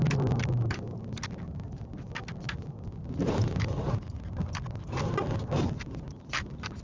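Small insulated plastic crimp terminals clicking, a few at a time, as they are picked by hand and dropped into a plastic organizer box, with bouts of rustling as they are gathered up.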